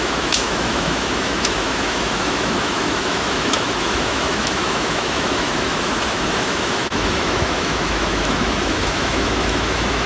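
Flowing stream running steadily, with a few sharp clicks about a half, one and a half and three and a half seconds in, the first the loudest.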